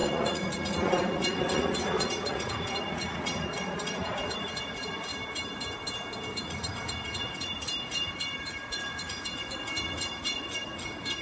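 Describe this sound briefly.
Railroad grade-crossing bells ringing steadily while the gates are down, with a few scattered knocks, one sharp.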